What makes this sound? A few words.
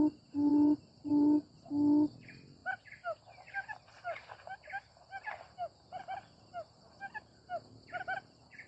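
quail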